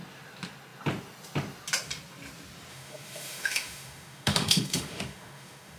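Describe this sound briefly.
Scattered knocks and clunks of things being handled while a room is rearranged: a wooden-framed floor mirror shifted into place and items set on a wall shelf.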